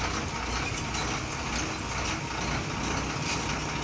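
Double-decker bus diesel engine idling, a steady low rumble heard from the driver's cab.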